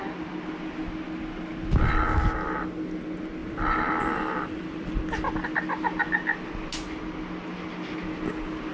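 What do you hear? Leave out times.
Pet fox making short high-pitched whining calls and a quick run of chattering yips.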